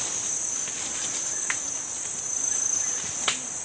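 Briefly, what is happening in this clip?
Steady high-pitched chorus of forest insects, one continuous even buzz.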